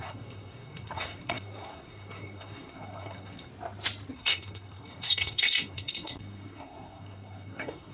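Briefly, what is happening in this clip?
Pots and pans at a gas stove.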